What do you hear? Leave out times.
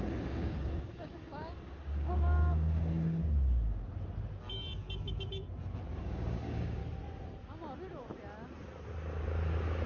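Farm tractors' diesel engines running as they drive slowly past, growing louder as each one passes.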